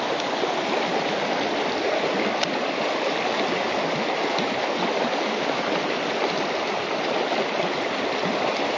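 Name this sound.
river rapids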